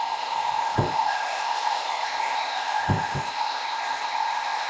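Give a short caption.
Handheld hair dryer running steadily, a constant whine over the rush of air.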